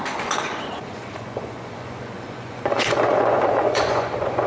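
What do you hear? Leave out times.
Sharp clicks of a golf club striking balls off a driving-range mat.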